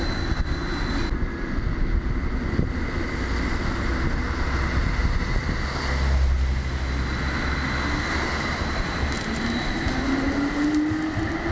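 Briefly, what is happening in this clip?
Stadler low-floor articulated tram passing close by on new track.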